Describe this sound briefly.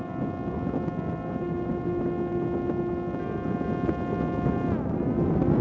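Parrot Disco fixed-wing drone's electric pusher-propeller motor whining at a steady high pitch under climb power, over wind rush on the microphone.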